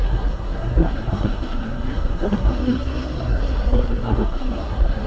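Steady low rumble of a car being driven on a snowy road, heard from inside the cabin: tyre and engine noise.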